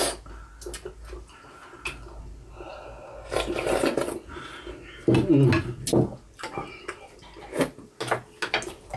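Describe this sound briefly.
Table eating sounds: spoons clicking against ceramic bowls, slurping of broth and chewing, in short bursts.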